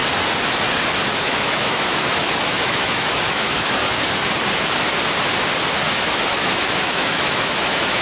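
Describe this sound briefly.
Steady, even hiss of static from the nest camera's microphone, unchanging throughout.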